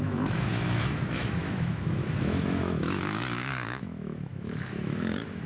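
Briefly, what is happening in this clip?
Racing ATV engines revving hard, their pitch repeatedly climbing and falling as they accelerate and shift.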